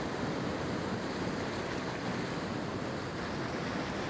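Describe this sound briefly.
Choppy surf breaking and foaming, a loud steady rush of water with no clear pauses between waves.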